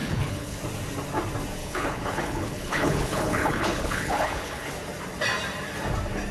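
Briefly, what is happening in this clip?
Excavator engine running steadily while its hydraulic Daequip crusher attachment breaks concrete: irregular crunching and cracking of concrete and steel rebar over the engine drone. A hiss from the water spray laying the dust runs underneath.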